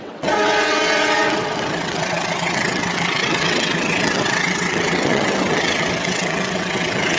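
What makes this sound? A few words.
train horn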